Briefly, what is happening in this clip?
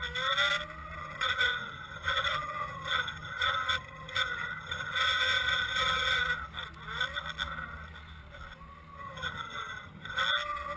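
Boat motor heard underwater through a towed camera's housing.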